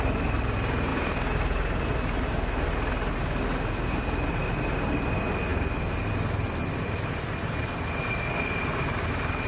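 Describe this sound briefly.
V-22 Osprey tiltrotor aircraft running low over a field.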